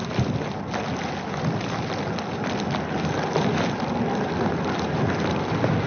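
Diesel freight train running. It makes a steady rushing noise with a low rumble underneath.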